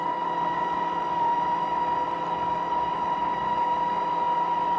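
A WLtoys A959 RC buggy's brushed electric motor running while fully submerged in water, a steady high whine that grows slightly louder in the first second or two.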